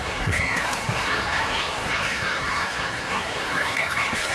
collab-20220510 ParcGuineueta Humans Nice
Urban Ambience Recording in collab with La Guineueta High School, Barcelona, April-May 2022. Using a Zoom H-1 Recorder.